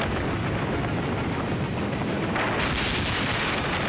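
Dense, steady rumble of explosions and gunfire-like noise, with no single clear blast standing out, swelling slightly about two and a half seconds in.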